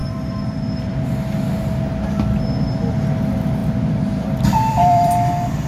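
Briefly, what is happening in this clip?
MTR M-Train carriage running, a steady rumble of wheels and running gear with a thin steady whine.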